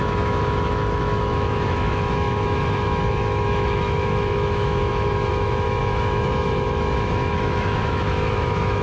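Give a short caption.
Racing jet boat's engine running at speed over a steady low rumble of hull and water.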